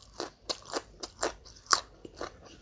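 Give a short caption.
Close-up chewing and crunching of crisp food from a pecel lele meal (fried catfish and raw vegetables), with many sharp crunches at an irregular pace.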